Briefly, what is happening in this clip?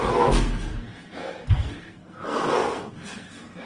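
A man breathing hard through a set of lunges.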